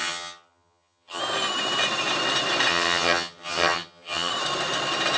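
Cordless drill with a step bit boring through a thick steel plate, the motor whining under load. It runs in bursts: it stops about half a second in, starts again about a second later, pauses briefly twice in the middle, then runs on.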